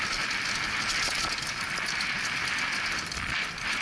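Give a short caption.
Mountain bike descending a dry, loose dirt trail: a steady rush of tyres rolling over dirt and stones, with many small rattles and knocks from the bike and wind noise on the handlebar-mounted camera.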